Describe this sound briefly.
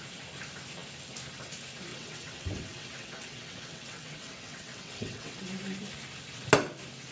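A cleaver chops into a bamboo shoot on a thick wooden chopping block.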